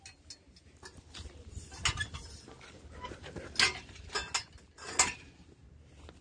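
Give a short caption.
Footsteps crunching through dry grass and brush, with about five sharp clacks and clinks scattered through.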